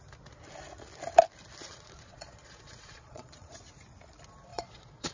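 Wood campfire crackling, with a few sharp clinks of camp dishes, the loudest about a second in.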